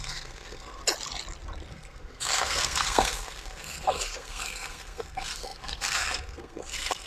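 Wet chewing and mouth sounds of someone eating steamed chicken, irregular and broken by short clicks and smacks.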